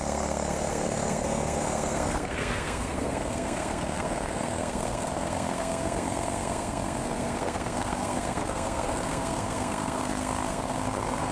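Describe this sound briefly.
Cruiser motorcycle engine running under way, with wind rushing over the microphone.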